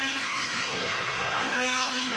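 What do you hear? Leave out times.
Electric hand planer running loud, its motor whine falling and rising in pitch as it works.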